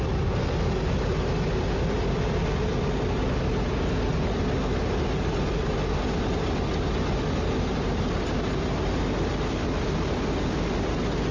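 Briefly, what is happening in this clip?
DON-1500B combine harvester running steadily under load while harvesting wheat: its engine and working machinery make a constant, even noise.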